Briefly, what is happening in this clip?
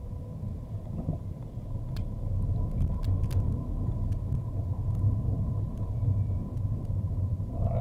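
Low, steady rumble of a car driving slowly, heard from inside the cabin, with a few faint ticks.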